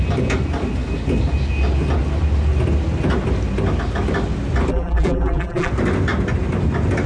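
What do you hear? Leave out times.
A vehicle driving over a rough dirt track: a steady engine and road rumble, with frequent knocks and rattles as it jolts over the uneven ground.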